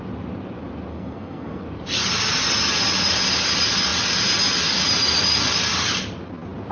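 Cordless drill running at one steady speed for about four seconds, starting about one and a half seconds in, with a high motor whine as it drills into a block of wood.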